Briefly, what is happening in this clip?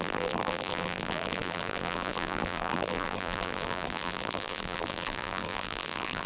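Many runners' feet patter on a dirt road and trail in a steady, dense stream of footfalls, with indistinct voices from the pack.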